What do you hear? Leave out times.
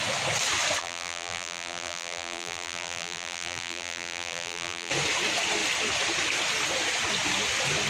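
Steady rushing and babbling of a small forest stream, with a few faint clicks.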